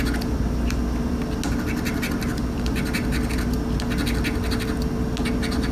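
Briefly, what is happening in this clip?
A coin scratching the latex coating off a scratch-off lottery ticket: faint, quick scraping strokes with small irregular ticks.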